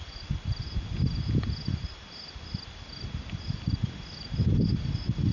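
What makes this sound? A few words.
cricket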